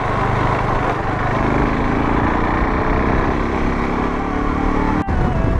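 KTM RC motorcycle's single-cylinder engine under way, its pitch rising steadily as it accelerates from about one and a half seconds in, then breaking off briefly near the end. Wind rushes over the helmet-mounted microphone throughout.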